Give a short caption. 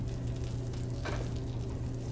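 Salted butter sizzling as it melts in a hot nonstick frying pan, a steady soft hiss with fine crackling over a low steady hum.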